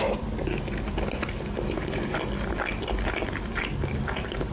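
A person chewing a mouthful of boiled khinkali dumpling dipped in sauce: soft, wet chewing with many small irregular mouth clicks and smacks.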